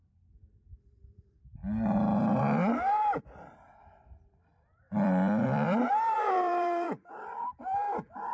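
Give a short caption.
Angus bull bellowing: three long, loud bellows, the later two climbing from a low note to a high strained one and falling away.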